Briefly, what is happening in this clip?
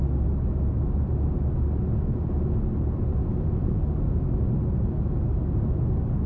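Steady low road rumble inside a car's cabin while driving: tyre and engine noise at an even level.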